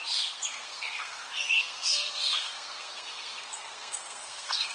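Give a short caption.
Small songbirds chirping and calling over a steady background hiss.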